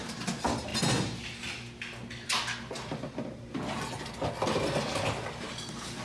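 Glass bottles and ice-filled rocks glasses knocking and clinking on a bar counter as they are handled, in a series of scattered sharp knocks, the loudest about a second in.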